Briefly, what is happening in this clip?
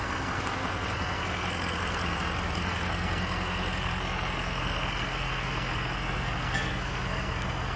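2004 Ford F-350's 6.0L Power Stroke V8 turbo diesel idling steadily.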